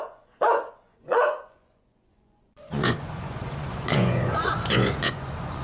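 A dog barks three times in quick succession. After a short pause a pig grunts a few times over a steady hiss.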